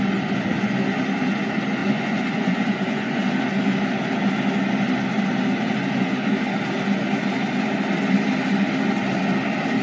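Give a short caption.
1950s Budworth jet engine running steadily: a constant high whine over a broad rushing noise.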